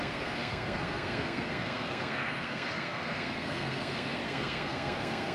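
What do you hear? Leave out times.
A Boeing 777-300ER's two GE90-115B turbofan engines at takeoff thrust during the takeoff roll.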